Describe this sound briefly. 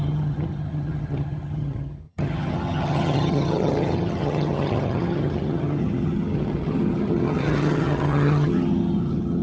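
Road vehicles, cars and motorcycles, passing close by on a highway.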